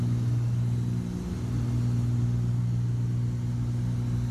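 Cessna T303 Crusader's twin turbocharged six-cylinder piston engines droning steadily in flight, heard inside the cabin. The low hum dips briefly about one and a half seconds in.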